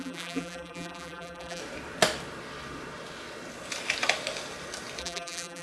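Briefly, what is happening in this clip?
A peel-off face mask being pulled off the skin in strips: irregular sticky crackles and small tearing clicks, coming in clusters.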